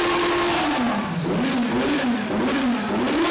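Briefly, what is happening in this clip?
Kawasaki Z900's inline-four engine revved hard while standing still.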